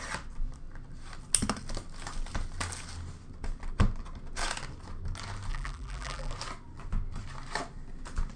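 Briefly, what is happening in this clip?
Hockey card retail box and card packs being torn open by hand: a run of irregular ripping and crinkling of cardboard and wrappers, with a few sharp knocks as the box is handled.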